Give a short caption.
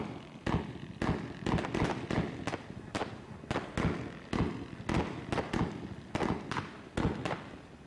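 Heron Cake 456, a Category II consumer firework battery (cake), firing shot after shot.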